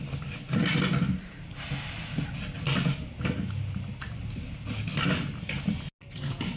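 Kitchen knife slicing a sausage on a plastic cutting board, the blade knocking the board a few times, roughly two seconds apart.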